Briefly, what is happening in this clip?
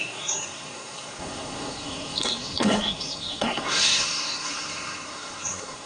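Birds chirping in short twittering calls.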